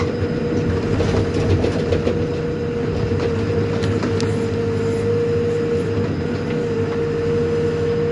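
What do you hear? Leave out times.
Hidromek HMK 102S backhoe loader's diesel engine running steadily under load while the rear backhoe digs and dumps soil, heard from inside the cab, with a steady high-pitched whine over the engine.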